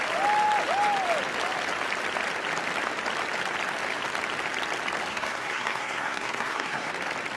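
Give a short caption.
Large arena crowd applauding.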